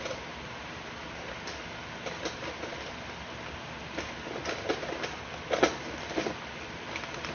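Irregular light clicks and taps over a steady hiss, with a louder knock a little past the middle.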